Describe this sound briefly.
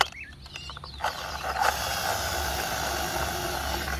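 Hard plastic clicks and snaps as wheels are pressed onto a plastic toy car, over a low steady rumble.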